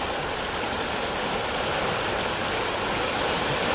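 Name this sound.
creek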